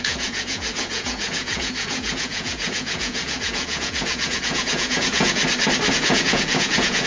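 Anet A8 3D printer's X-axis carriage shoved rapidly back and forth by hand: its linear bearings slide along the steel rods while the belt turns the back-driven stepper motor. The result is a fast, even rubbing rhythm of several strokes a second.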